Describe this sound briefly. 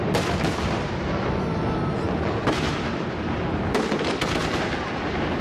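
Aerial firework shells bursting in a display.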